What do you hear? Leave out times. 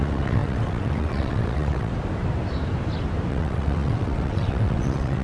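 Outdoor roadside ambience: a steady low hum of traffic with occasional short, high bird chirps.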